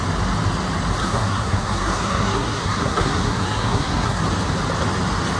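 Dreame D10 Plus Gen 2 robot vacuum running on a tile floor: a steady hum of its suction fan and drive motors with a low rumble.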